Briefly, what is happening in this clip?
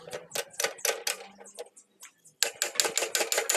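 Metal ratchet clicking during work on a kuliglig hand tractor's gearbox.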